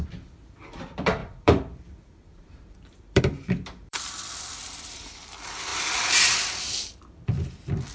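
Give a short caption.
Dry rice grains poured from a plastic measuring cup into a plastic rice-washing bowl.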